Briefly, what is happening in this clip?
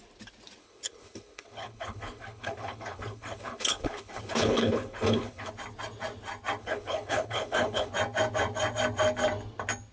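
A steel pipe wrench grips and turns a threaded steel pipe nipple, with scattered metal clanks and knocks from the wrench jaws on the pipe.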